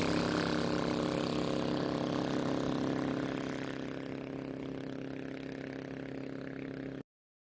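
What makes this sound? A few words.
hovercraft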